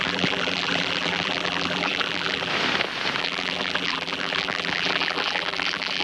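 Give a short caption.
Steady hiss of heavy rain falling, with a few faint drips and ticks.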